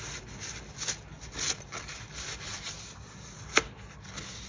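Cloth rag wiping down a steel knife blade: faint rustling and rubbing with a few light clicks, the sharpest a little before the end.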